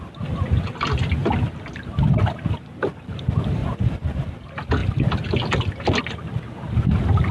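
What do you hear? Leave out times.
Water lapping against the hull of a small paddled outrigger boat, with irregular soft knocks of the boat and light wind on the microphone.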